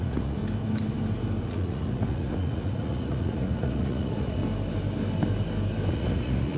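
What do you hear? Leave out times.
Steady electrical hum of a shop's refrigerated freezer and fridge cabinets.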